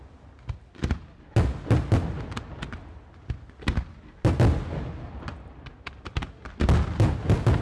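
Aerial firework shells bursting in a rapid barrage: loud, sharp bangs in clusters, with crackling between them as the bursts die away.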